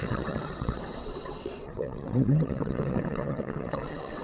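Underwater sound of a scuba diver breathing through a regulator: exhaled bubbles gurgling and rumbling continuously, with a short rising warble about two and a half seconds in.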